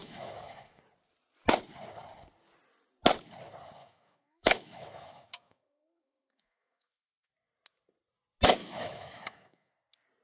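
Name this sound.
handgun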